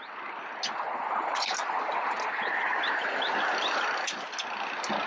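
Water sloshing and lapping against the side of the boat, a steady noisy wash that swells in the middle, with a few small clicks.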